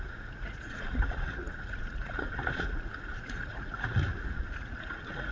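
Water lapping and splashing against an outrigger canoe's hull and float, with small irregular splashes over a steady hiss.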